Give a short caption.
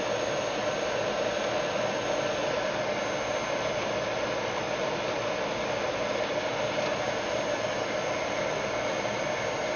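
Handheld hot-air blower running steadily, with a rushing blow and a faint high whine. It is warming bedding-compound resin in an aluminium pie plate so that it thins and spreads, to mix better with the hardener.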